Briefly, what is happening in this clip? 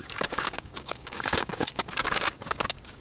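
Action figure packaging being opened by hand.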